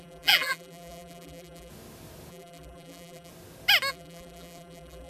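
A high squeaky chirp, heard twice about three seconds apart, each time a quick double with falling pitch.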